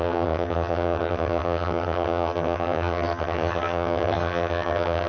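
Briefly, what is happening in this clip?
Basketball dribbled on a hardwood court, the bounces heard over steady arena crowd noise.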